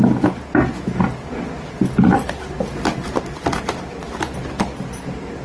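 Tarot cards being drawn from a hand-held deck and laid on a table: a string of short, irregular flicks and taps, the sharpest about a second in.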